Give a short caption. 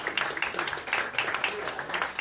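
Audience clapping and applauding as a live piece ends.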